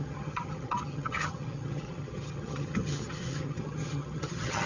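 Small plastic clicks and taps from handling a GoPro dual battery charger: two sharp clicks, a quick double click, then a duller knock. Near the end comes a short sliding scrape as a battery is pushed into a charger slot.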